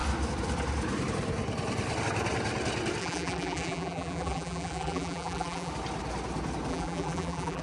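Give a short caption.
Portable concrete mixer running steadily, its engine turning the drum full of wet concrete.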